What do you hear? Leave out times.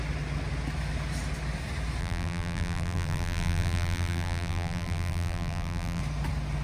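A vehicle engine idling steadily, with a few light knocks as an aluminium loading ramp is handled.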